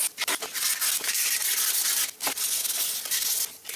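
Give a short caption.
Hand sanding of an aluminium pendant on fine 1200-grit sandpaper.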